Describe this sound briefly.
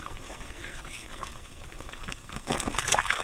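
Water sloshing and lapping against a plastic sit-on-top kayak's hull as it moves on the river, with scattered knocks and a couple of short flurries of splashing.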